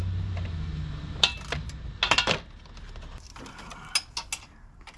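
Metal hand tools clinking and knocking against bolts and truck body parts: a few sharp clinks about a second and a half and two and a half seconds in, then a run of lighter clicks. A low hum fades out in the first second.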